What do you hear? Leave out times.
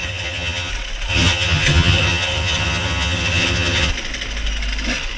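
Yamaha YZ125's single-cylinder two-stroke engine running on a dirt trail, its pitch rising and falling with the throttle, with a few sharp knocks along the way.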